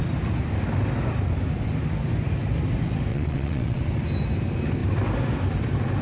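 A motor engine running with a steady low rumble, and faint street noise around it.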